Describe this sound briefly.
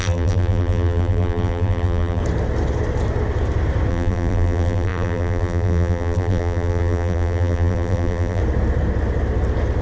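Boat engine running with a steady low rumble, heard from the deck, with a few light clicks of fishing tackle now and then.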